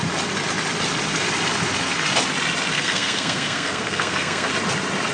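Steady crackling hiss of a slow-moving car's tyres rolling on a wet dirt road, with a few faint ticks.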